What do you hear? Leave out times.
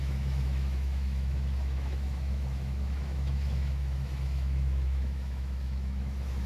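Fishing boat's engine running steadily underway, a continuous low drone, with water rushing and splashing along the hull.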